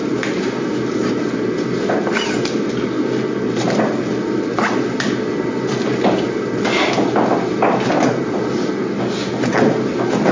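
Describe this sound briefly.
A chef's knife knocks irregularly on a plastic cutting board as raw skinned stingray wing is sliced into thin strips. A steady low hum runs underneath.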